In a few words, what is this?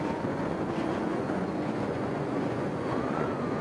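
motorcycle engine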